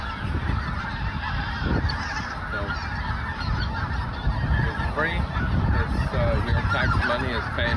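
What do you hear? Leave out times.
A huge flock of snow geese calling on the water: a dense, continuous din of overlapping honks and yelps.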